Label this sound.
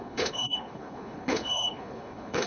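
camera shutter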